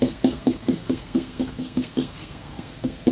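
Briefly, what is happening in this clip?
Faber-Castell Polychromos coloured pencil (Bistre) stroking on hot-press watercolour paper.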